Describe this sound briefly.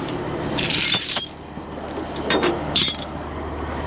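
Steel tie-down chains clinking and rattling in several bursts, over the steady low idle of a diesel truck engine.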